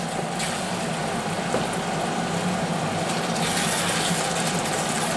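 Chicken and vegetables in a beer and tomato sauce sizzling in a frying pan as a spoon stirs them, over the steady hum of a kitchen extractor hood fan.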